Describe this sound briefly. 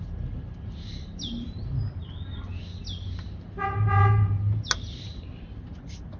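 Clicks and knocks of parts being handled and fitted in an engine bay.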